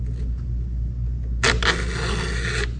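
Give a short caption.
Hand file scraping the sides of the rakers (depth gauges) on a full-chisel 33RS saw chain clamped in a vise. Short rasping strokes come one at a time with pauses between, over a steady low hum.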